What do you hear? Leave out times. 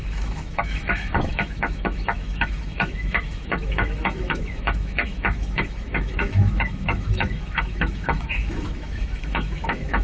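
Doves pecking seed from a plastic feeder tray.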